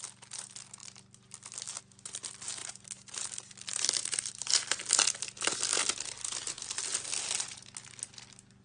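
Clear plastic wrapping crinkling and crackling as hands pull it off a magazine. The crinkling is heaviest and loudest in the middle and dies down near the end.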